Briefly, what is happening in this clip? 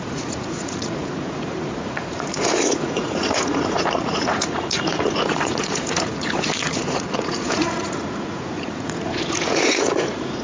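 Close-miked eating: chewing mouthfuls of rice and fish curry eaten by hand.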